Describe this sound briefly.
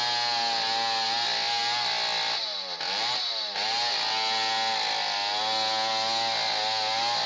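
Two-stroke chainsaw running at high revs, cutting into the trunk of a dead coconut tree.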